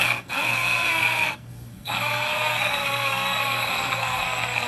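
Power drill, its clutch set, driving screws into a plastic RC differential case. It whines in two runs, a short one and then a steadier one of about three and a half seconds, and ends in a sharp click.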